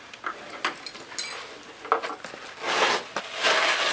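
Plastic spine board being laid down on a carpeted floor: a few clicks and clatters of its strap buckles, then two loud stretches of scraping and rustling as the board and straps are slid into place.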